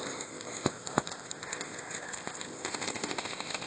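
Two sharp pops from skirmish game guns about a third of a second apart, then a faint, fast patter of shots near the end.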